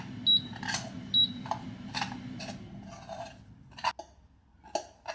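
A metal utensil knocking and scraping against a saucepan as cooked rice is spooned out, with sharp clinks about every half second. A steady low hum runs under it and stops about four seconds in.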